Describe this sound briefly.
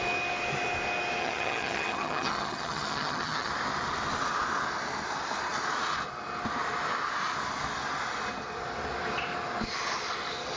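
Shop vac switched on.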